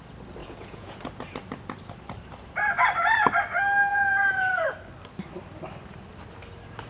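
A rooster crowing once, about two and a half seconds in: a wavering start, then a long held note that drops off at the end. Before it, faint light clicks of a knife cutting through halwa on a glass plate.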